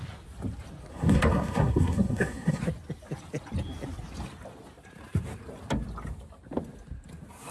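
Irregular knocks and bumps in an aluminum fishing boat, loudest and most frequent a second or two in, then sparser and fainter.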